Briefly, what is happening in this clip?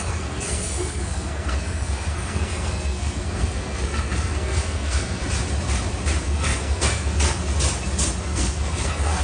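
CSX grain train's freight cars rolling past, with a heavy rumble, rapid clickety-clack of wheels over rail joints and some wheel squeal.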